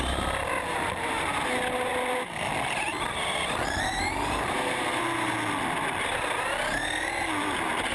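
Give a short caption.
On-board sound of an electric Traxxas RC car racing: its brushless motor and gear drive whine, the pitch rising and falling again and again as the throttle comes on and off, over steady tyre and road noise, heard from a camera mounted on the chassis.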